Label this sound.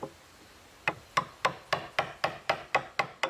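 hammer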